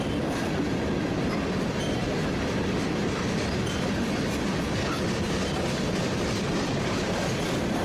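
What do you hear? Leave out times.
Freight train of tank cars rolling past: a steady rumble of steel wheels on rail, with scattered clicks as the wheels cross rail joints.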